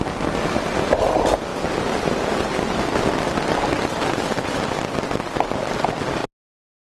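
Torrential rain falling on a tarp shelter and standing floodwater, a dense steady hiss that cuts off suddenly about six seconds in.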